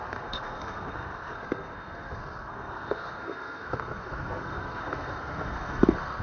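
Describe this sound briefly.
Sea water splashing and sloshing around an action camera held in the shallow surf, muffled, with many sharp knocks and crackles of water striking the camera.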